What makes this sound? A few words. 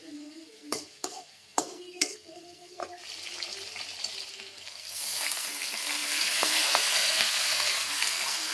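frying food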